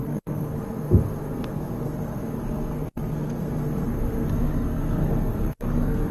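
Steady low hum and hiss of a large hall's room tone, with one short dull thump about a second in. The sound cuts out to silence for an instant about every two and a half seconds.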